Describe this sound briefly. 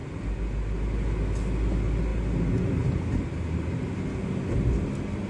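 Steady engine and road noise inside a moving car's cabin.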